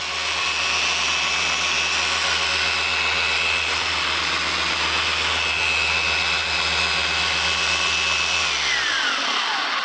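Electric car polisher running steadily with a thin high whine. Near the end it is switched off and the whine falls away as the pad spins down.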